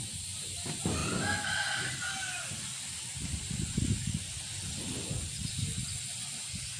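A rooster crows once, about a second in, a single drawn-out call of a bit over a second, over a steady background hiss and low rumble.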